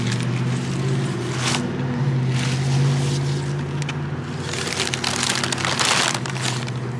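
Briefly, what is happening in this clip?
Plastic sheeting and a plastic trash bag crinkling in several bursts as a wet plastic sheet is picked up and stuffed into the bag.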